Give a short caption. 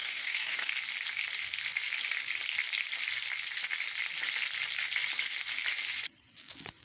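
Marinated chicken leg pieces shallow-frying in hot oil in a nonstick pan: a steady, dense sizzle with fine crackling.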